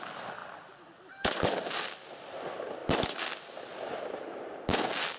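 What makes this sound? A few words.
firework battery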